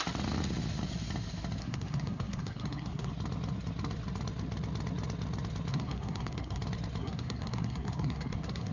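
Motorcycle engine running steadily and loud, with a low, rapid beat.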